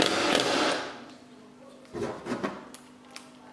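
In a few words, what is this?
cordless drill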